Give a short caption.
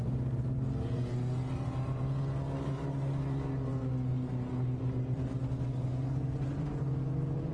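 Race car engine running hard, heard from inside the car, its pitch climbing slowly for a long stretch.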